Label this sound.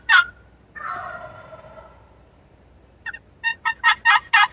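wild turkey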